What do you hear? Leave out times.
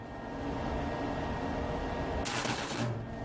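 MIG welder laying tack welds on the rusty steel rear hatch frame.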